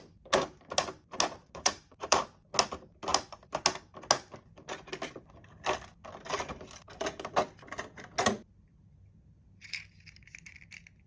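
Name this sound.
toy packaging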